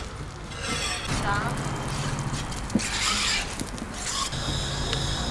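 A metal spatula scrapes across a steel flat-top griddle in two short rasps, among stall clatter and background voices. A steady high tone comes in near the end.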